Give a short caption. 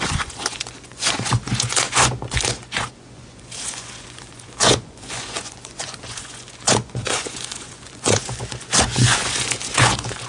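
Butter slime worked by hand, stretched, folded and squeezed, giving off irregular sizzly crackling and tearing sounds, with a few sharper pops among them.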